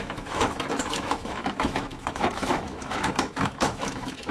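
Stiff black plastic blister-tray packaging crackling and clicking as hands flex it and pull pieces out of it: a dense, uneven run of sharp crackles.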